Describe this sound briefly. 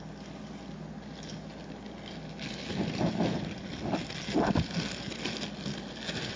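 Plastic bag wrapping crinkling and rustling as it is handled and pulled open.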